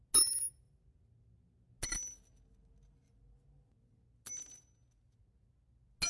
Sound effects > Objects / House appliances
item drop nails individually on cold floor
Dropping large nails individually on a cold floor. Recorded with Zoom H2.
cold, drop, impact, floor